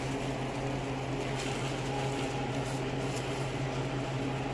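Steady mechanical hum of shop equipment, such as a refrigerator or air conditioner, with a few faint crinkles of plastic bags of lentils being picked up and handled.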